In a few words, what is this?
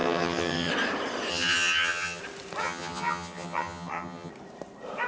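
gunshot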